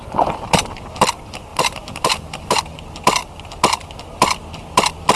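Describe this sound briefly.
Airsoft gunfire.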